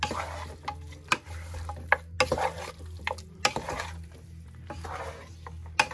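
Wooden spatula stirring and turning seasoned, sauce-coated raw chicken pieces in a metal saucepan: squelching of the meat with irregular knocks of the spatula and chicken against the pan.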